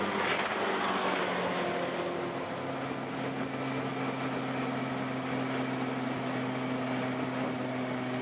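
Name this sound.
boat engine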